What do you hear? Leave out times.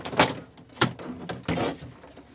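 Plastic infant bed tray of an Isolette C2000 infant incubator being slid out and lifted away: a run of knocks, clatters and scrapes.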